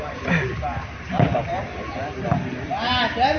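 A ball struck twice during a foot-volleyball rally: two sharp thuds about a second apart, the first the louder, with people's voices in the background.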